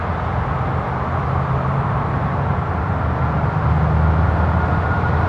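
Steady low rumble of distant traffic, getting a little louder about three and a half seconds in.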